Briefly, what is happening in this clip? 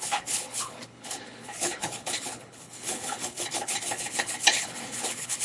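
Firm-bristle poly brush scrubbing the wet inside of a boiler's stainless steel heat exchanger, a continuous run of quick rasping strokes that loosens combustion deposits during a service.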